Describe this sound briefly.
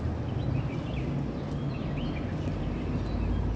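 Steady road traffic noise on a city street.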